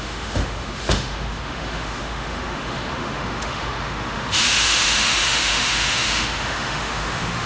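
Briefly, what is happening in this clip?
City street traffic rumble.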